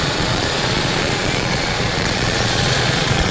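Steady engine hum and road noise from a car driving slowly through city traffic, heard from inside the car.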